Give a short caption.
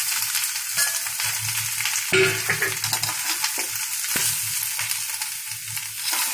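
Boiled potato pieces frying in hot oil in a kadhai, sizzling while a perforated metal spoon stirs and scrapes them against the pan.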